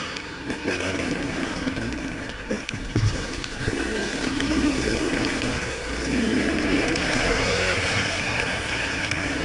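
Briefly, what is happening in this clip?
Enduro motorcycle on a gravel track.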